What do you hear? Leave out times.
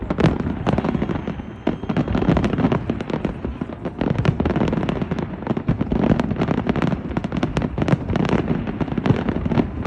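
Aerial fireworks display at full barrage: many shells bursting in quick succession.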